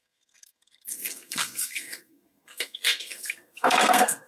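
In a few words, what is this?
scissors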